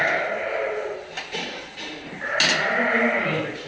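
Dorper sheep bleating: two long, hoarse bleats, the first fading out in the first second and a half, the second starting about two and a half seconds in.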